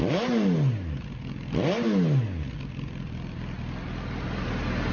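Suzuki GSX1300BK B-King's inline-four engine through Yoshimura twin carbon-fibre silencers, blipped twice from idle, each rev rising sharply and dropping back, then settling to a steady idle.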